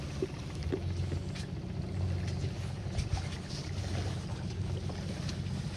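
Boat motor running steadily at idle, a low even hum, with a few light clicks over it as a hooked fish is played beside the boat.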